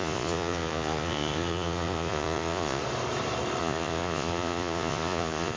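Yamaha Mio Aerox 155 scooter's single-cylinder engine running at an even, steady pace while riding, heard with a constant low rumble of riding noise.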